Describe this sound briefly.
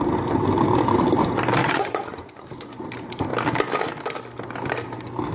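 Refrigerator door dispenser running into a plastic shaker bottle, with a steady low hum under the noise of the fill.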